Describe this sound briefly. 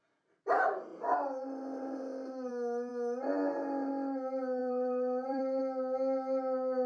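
A Saint Bernard howling.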